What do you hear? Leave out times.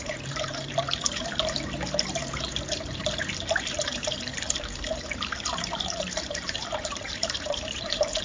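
Aquarium water trickling and splashing steadily, a dense patter of small drips and bubbles.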